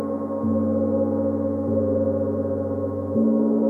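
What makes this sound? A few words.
gong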